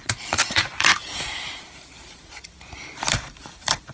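Fingers poking into a large tub of soft slime full of foam beads, making sharp little pops and clicks: a quick run of them in the first second or so, a pause, then two more near the end.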